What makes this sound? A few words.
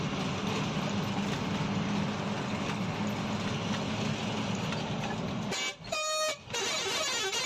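truck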